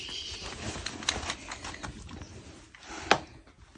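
Staffordshire bull terrier quietly chewing and mouthing a plush toy: faint soft clicks and rustling, with one sharper click about three seconds in.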